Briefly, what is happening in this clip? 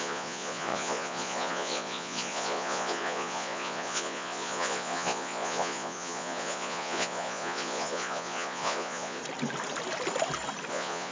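Shallow creek water running steadily over stones, with the sloshing of a plastic gold pan being swirled and dipped in the water as gravel is panned down.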